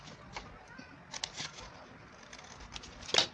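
Paper and small craft tools handled on a tabletop: scattered light taps and rustles, with one sharper knock about three and a half seconds in.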